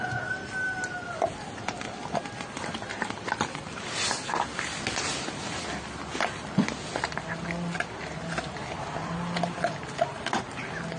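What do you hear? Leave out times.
Rottweiler gnawing a raw pork bone: irregular sharp cracks and clicks of teeth on bone.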